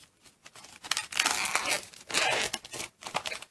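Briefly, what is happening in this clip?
Plastic packaging crinkling and tearing in irregular bursts as a tray of acrylic paint tubes is handled.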